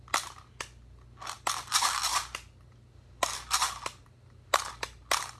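Small plastic toy popcorn maker being handled: a string of sharp plastic clicks and clacks, with two short clattering runs about two seconds and three and a half seconds in.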